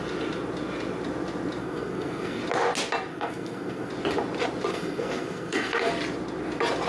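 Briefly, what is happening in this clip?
A spoon stirring a flour-and-spice roux in a stainless steel sauté pan.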